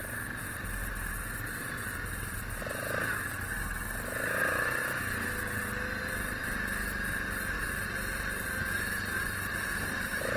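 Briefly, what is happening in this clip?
ATV engine running under way on a rough, leaf-covered dirt trail, with the machine's rattles and jolts over the ground.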